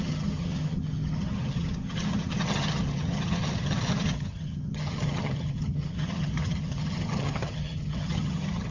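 Wind buffeting a bike-mounted action camera's microphone at speed, over the rattle and tyre noise of a chainless downhill mountain bike running over a dirt trail. The noise eases briefly about halfway.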